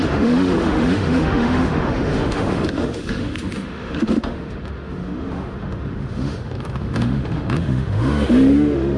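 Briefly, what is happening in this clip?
Off-road dirt bike engine ridden hard on a trail, its pitch rising and falling with the throttle.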